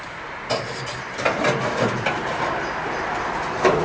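Metal rotisserie spit on a gas grill being handled and adjusted, giving several separate clicks and knocks of metal against the spit supports.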